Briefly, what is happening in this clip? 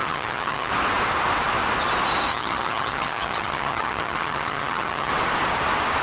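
Outdoor ambience: a steady, even rushing noise.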